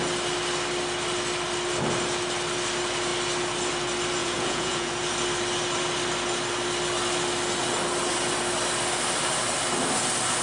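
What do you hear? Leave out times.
Sawmill-shop machinery running steadily, a Wood-Mizer band sawmill and a board edger.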